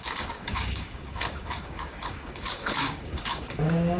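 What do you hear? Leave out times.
Irregular light clicks and small metallic taps of hand tools and spark plugs as cleaned plugs are fitted into the engine, with a few louder clatters.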